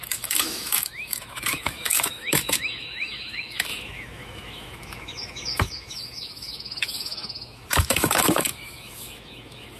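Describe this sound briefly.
Axe blows into knotty, crotchy red maple rounds.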